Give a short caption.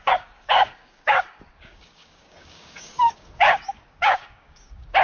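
Hunting dog barking excitedly at a raccoon dog caught in a cage trap. It opens with a few high, wavering yelps.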